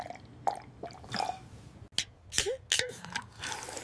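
A person gulping down water in quick swallows: a string of short, wet gulps and clicks, louder in the second half.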